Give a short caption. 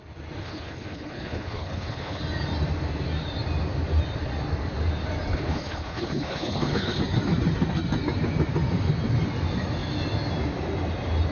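Intermodal freight train's flatcars rolling past at close range, wheels rumbling and clacking on the rails.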